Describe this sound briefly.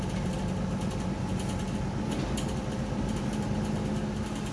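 Diesel engine of a Mercedes-Benz Citaro single-deck bus, heard from inside the saloon.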